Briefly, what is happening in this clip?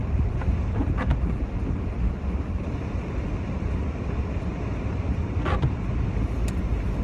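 Steady low rumble of a car's engine and tyres on a wet road, heard from inside the cabin.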